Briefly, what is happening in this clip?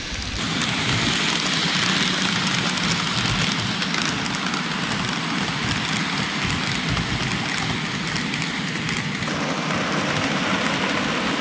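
N-gauge model trains, Micro Ace 811 series and KATO 885 series, running on the layout track: a steady hiss of small metal wheels rolling on the rails with a low rumble.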